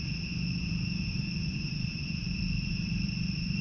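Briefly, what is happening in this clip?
Insects droning steadily at one high pitch without a break, over a low rumbling noise.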